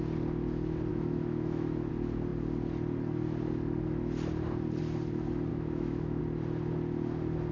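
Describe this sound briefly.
A boat's engine running steadily under way, a constant drone, with water splashing and slapping against the hull at irregular moments.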